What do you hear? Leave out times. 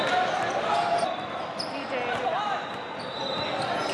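Live basketball game sound in a gym: a ball bouncing on the hardwood court, sneakers squeaking as players run, and voices of players and spectators echoing in the hall.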